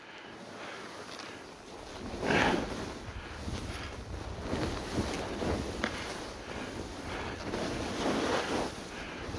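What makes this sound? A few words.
skis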